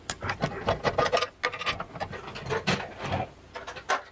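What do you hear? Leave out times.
A regular screwdriver scraping and clicking in three-pointed tamper-proof screws on an oil-filled heater as they are worked loose, with small knocks of handling the heater. The clicks come irregularly throughout.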